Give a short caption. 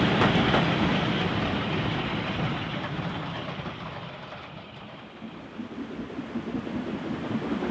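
WD Austerity 2-8-0 steam locomotive working hard with a freight.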